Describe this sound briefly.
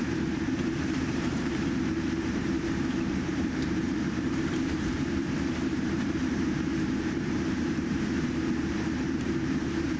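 Steady cabin noise inside a Boeing 787-8 airliner taxiing: an even, low rumble and hum from the idling engines and cabin air, unchanging throughout.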